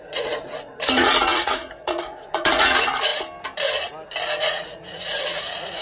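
A metal spoon scraping thick cream out of a tub and knocking against a ceramic bowl: a quiet first second, then a run of scrapes and clinks, some with a short ringing tone.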